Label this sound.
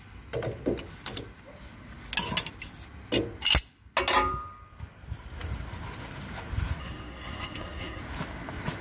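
hand tools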